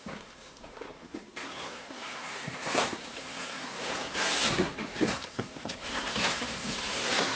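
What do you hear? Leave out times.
A cardboard box being pushed down into a larger cardboard box lined with crumpled newspaper: cardboard scraping and paper rustling.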